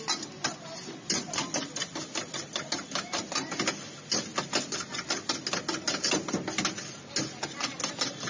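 Metal utensil clinking and tapping against a steel vessel as food is mixed in it: a rapid, uneven run of sharp clicks, several a second.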